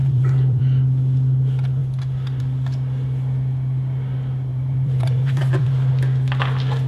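Steady low hum, with scattered light clicks and taps of gloved hands handling the fuel hose fittings on an outboard engine, mostly in the second half.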